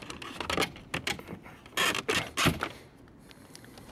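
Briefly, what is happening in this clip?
Chrome trim strip and plastic lower grille of a VW Golf Mk5 front bumper being pushed back into place by hand: irregular clicks and knocks of plastic, in clusters.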